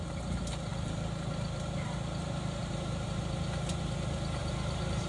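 Toyota Paseo's small four-cylinder engine idling steadily.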